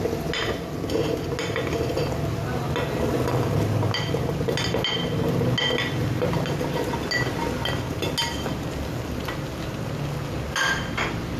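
Shallots being scraped from a ceramic plate into a clay pot with a ladle: a run of irregular light knocks and clinks of the ladle on the plate and pot, with the onions tumbling in, over a low steady hum.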